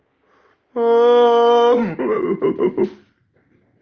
Old mans scream